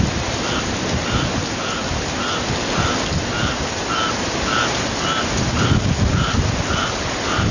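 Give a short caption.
Heavy rain from Hurricane Dorian pouring down through trees and off a roof, with gusts of wind rumbling on the microphone.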